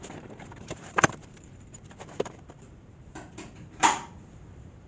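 Scattered light clicks and knocks from handling a freshly drilled plastic pickguard and a metal clamp on a wooden bench, with one louder knock about four seconds in.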